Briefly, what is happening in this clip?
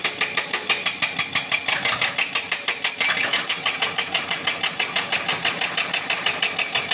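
Doosan crawler excavator's hydraulic breaker hammering hard rock over the steady running of its diesel engine.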